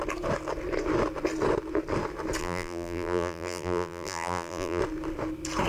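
Close-up crunching of frozen ice rings being chewed: irregular crisp cracks and crackles, a few each second.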